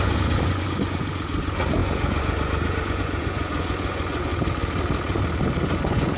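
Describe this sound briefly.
Farm tractor engine running.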